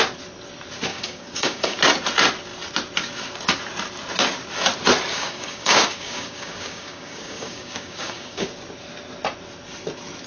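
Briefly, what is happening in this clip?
Cardboard box and its packaging being handled: flaps pulled open and folded, with irregular rustles, scrapes and knocks of cardboard.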